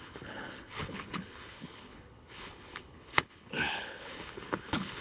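Footsteps crunching and rustling through frosted dry grass and brush, with a single sharp click about three and a half seconds in.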